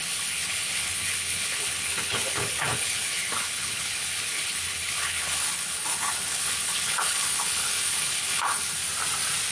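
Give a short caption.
Spice masala sizzling in oil in a frying pan as chickpeas, potato and green pepper fry in it, with a spatula scraping and knocking against the pan as it is stirred.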